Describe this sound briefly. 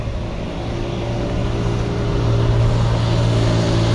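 Road traffic.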